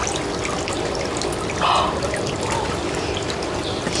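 A thin stream of water trickling from a garden hose spray nozzle into a paddling pool, steady, with a short louder sound about two seconds in.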